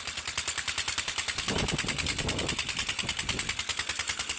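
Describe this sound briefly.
Stationary diesel pump engine running with a steady, rapid chugging.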